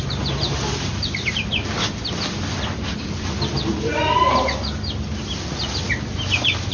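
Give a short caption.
A brood of two-week-old chicks, Cornish meat chicks and egg-layer chicks, peeping in a continual scatter of short high chirps. Underneath runs a low steady tone that shifts pitch in steps.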